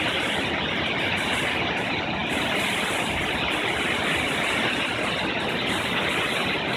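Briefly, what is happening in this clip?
Steady rush of a tall waterfall, about 40 metres high, plunging into a rocky pool, with white water spilling around boulders. It is a constant, even noise that does not change.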